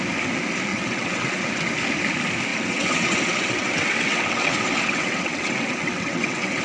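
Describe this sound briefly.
Fast, churning water rushing past a rocky bank: a steady, even rushing noise.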